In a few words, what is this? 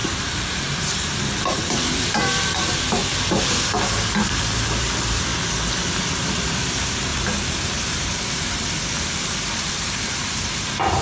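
stir-fry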